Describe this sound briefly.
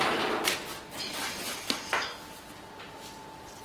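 Clatter of bakery work.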